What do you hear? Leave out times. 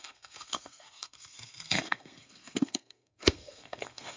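Kraft paper hook packet being handled and torn open.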